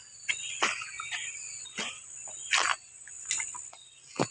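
Footsteps in sandals on loose stones and gravel: a few sharp crunches at uneven intervals. Under them runs a steady high-pitched insect buzz.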